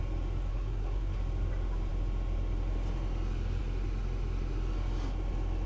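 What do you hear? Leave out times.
Pickup truck's engine and road noise heard from inside the cab while driving: a steady low rumble.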